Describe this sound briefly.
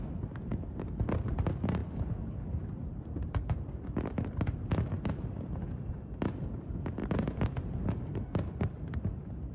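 Aerial fireworks display going off in a dense, irregular run of sharp bangs and crackles over a steady low rumble of bursts.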